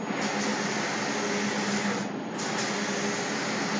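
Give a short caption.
Automatic spray-painting machine for doors.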